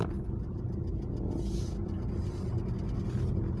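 Steady low rumble of engine and tyre noise heard inside a moving car's cabin.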